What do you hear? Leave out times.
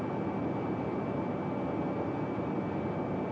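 Harrier jump jet's Rolls-Royce Pegasus turbofan in flight, heard from a camera mounted on the aircraft: a steady rushing jet noise with a thin, constant high whine.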